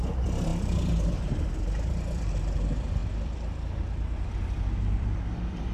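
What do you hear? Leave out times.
Road traffic: a steady low engine rumble.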